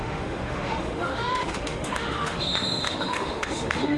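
Men shouting on the sideline, then a referee's whistle blowing one steady, high blast from a little past halfway to the end, with a few sharp knocks over it. The whistle marks the play being blown dead after the tackle.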